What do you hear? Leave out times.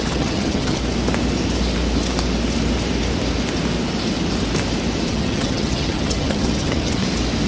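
Heavy snowfall: a steady pattering hiss of falling snow with scattered faint ticks.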